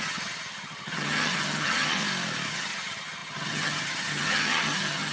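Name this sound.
motorcycle engine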